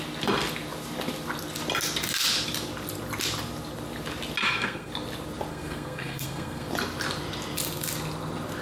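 Snow crab legs being cracked and pulled apart by hand: several scattered sharp cracks and clicks of shell, the loudest about two seconds in, with quiet chewing and plate sounds between them.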